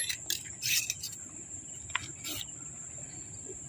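Crickets chirring: one steady high-pitched drone, with a few faint, short scratchy clicks in the first half.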